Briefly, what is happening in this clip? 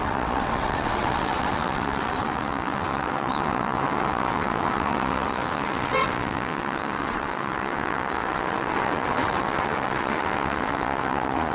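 Steady road traffic passing in slow waves.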